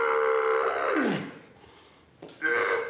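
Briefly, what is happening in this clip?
A man's loud, drawn-out grunting yells as he exhales on the effort of cable triceps pushdown reps, put on in an exaggerated way. There are four strained cries, the first dropping in pitch as it ends and the last trailing off quietly.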